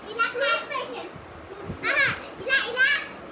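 Young children's high-pitched voices, calling out and chattering in several short bursts.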